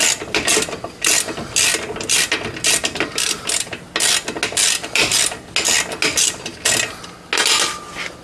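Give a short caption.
Socket ratchet clicking in quick runs of strokes, pausing between runs, as the 21 mm caliper bracket bolts are worked loose.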